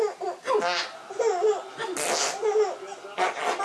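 Baby laughing in short repeated bursts while being nuzzled and played with, with a couple of louder breathy squeals.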